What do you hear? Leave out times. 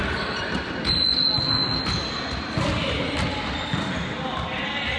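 Volleyball being struck during a rally, a few sharp hits of hand and forearm on the ball.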